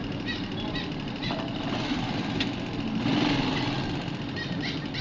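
A vehicle engine running at low speed, with a short high rising chirp repeated about twice a second over it and a brief rush of noise about three seconds in.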